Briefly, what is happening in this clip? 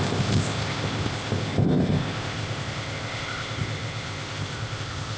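Engine noise of vehicles driving on the road.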